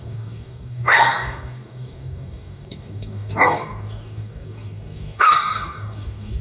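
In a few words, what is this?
animal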